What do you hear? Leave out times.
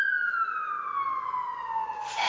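Emergency vehicle siren wailing.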